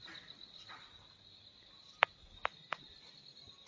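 Crickets chirping in a steady, high, rapidly pulsing trill, with three sharp clicks a little past halfway.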